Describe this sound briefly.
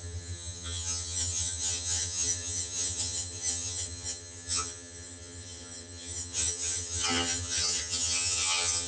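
Wire whisk stirring and scraping in a stainless steel pot of thick tomato soup base, with a few sharp metallic clinks of the whisk against the pot.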